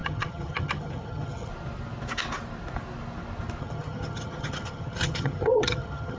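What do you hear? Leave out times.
A kitchen knife cutting into a small watermelon on a wooden cutting board: scattered clicks and crunches as the blade goes through the rind.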